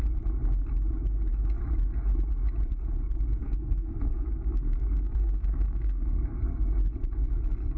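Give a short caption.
Steady rumble of a dog scooter's tyres rolling over a gravel road, with wind buffeting the microphone and a constant patter of small rattles and clicks.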